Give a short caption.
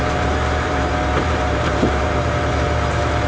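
Wood-Mizer hydraulic portable band sawmill cutting through an ash log, its engine working under load with the hiss of the blade in the wood.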